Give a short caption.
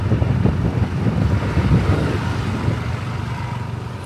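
A motor vehicle engine running steadily.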